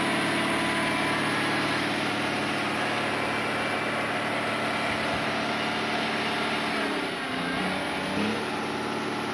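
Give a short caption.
Caterpillar 140H motor grader's diesel engine running steadily while grading.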